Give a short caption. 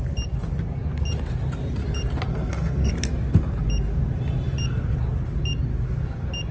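Fingertip pulse oximeter beeping in time with the pulse.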